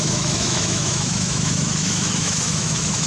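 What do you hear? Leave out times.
Steady outdoor rumble and hiss, like distant road traffic.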